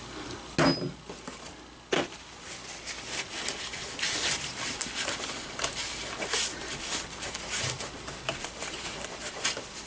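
Light scrubbing and scratching on the plastic chassis of an HSP RC monster truck as dirt is cleaned off with alcohol, broken by two sharp knocks about a second and a half and two seconds in.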